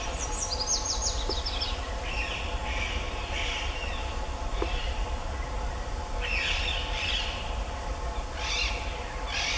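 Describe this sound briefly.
Grey-backed shrike calling: a run of short, scratchy notes and quick high trills.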